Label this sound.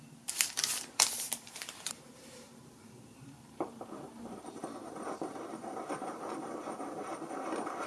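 ink stick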